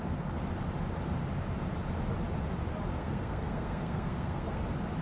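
Steady rushing of fast-flowing creek water, a continuous low rumbling noise with no breaks.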